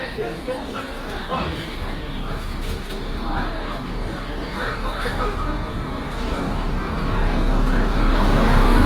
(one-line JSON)
{"title": "金崙, 台東縣太麻里鄉 - In the tribal main street", "date": "2018-04-05 19:27:00", "description": "In the tribal main street, Many people go back to the tribe for consecutive holidays, Paiwan people", "latitude": "22.53", "longitude": "120.96", "altitude": "44", "timezone": "Asia/Taipei"}